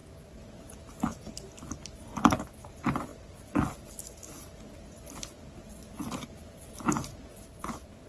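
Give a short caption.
Close-up bites and chewing of soft, crumbly 'zefir' (marshmallow-type) chalk: an irregular run of sharp crunches and crumbling clicks from the mouth.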